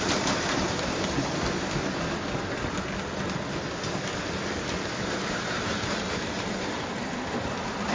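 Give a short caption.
HO-scale model trains running along the layout: a steady running noise of metal wheels on rail and electric motors, with three brief louder swells.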